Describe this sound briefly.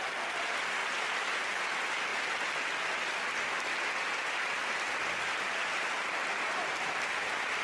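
Concert-hall audience applauding steadily, the clapping starting just as the orchestra's final chord cuts off.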